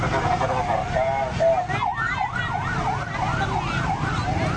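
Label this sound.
siren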